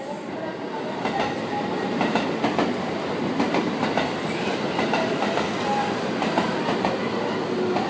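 JR West 223-series electric multiple unit running past along the platform, a steady rumble with wheels clicking over the rail joints as the cars go by.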